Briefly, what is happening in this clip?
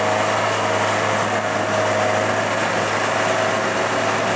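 Bobcat 751 skid steer loader's diesel engine running steadily at working speed while the machine dumps and pushes dirt with its bucket.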